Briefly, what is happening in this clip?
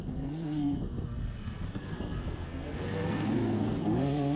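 Yamaha motocross bike's engine revving hard and easing off again and again, its pitch climbing with each burst of throttle and dropping as the rider shifts or rolls off.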